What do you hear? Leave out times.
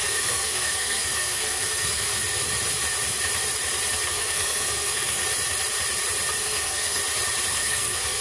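Large vertical band sawmill running steadily: a continuous high hiss with a steady whine under it.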